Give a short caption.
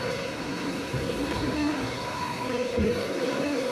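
Dirt Devil Express upright vacuum cleaner running steadily on carpet, with a constant motor whine.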